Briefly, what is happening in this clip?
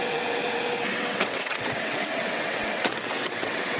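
Hoover Nano Lite upright vacuum cleaner's 12-amp motor switching on and whining up to a steady high pitch, running loudly with repeated sharp knocks and cracks.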